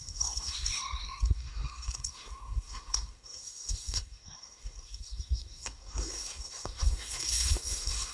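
A farm animal bleating: one drawn-out call near the start, with a few sharp knocks (the loudest about two and a half seconds in) and low rumbling around it.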